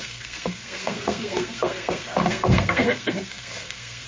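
A wooden spatula stirring chicken-and-potato samosa filling in a frying pan: a quick run of scrapes and knocks against the pan over a low sizzle, the loudest a heavier knock about two-thirds in, then easing off to the sizzle alone near the end.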